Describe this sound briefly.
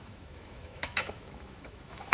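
Hiking footsteps on a rocky mountain trail: irregular crunches and clicks of boots on stone and gravel.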